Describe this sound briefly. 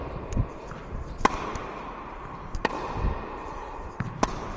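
Tennis ball hit back and forth in a baseline rally, with the Wilson Clash V2 racket in play.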